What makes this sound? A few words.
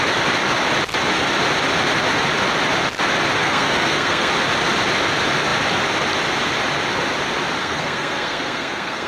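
waterfall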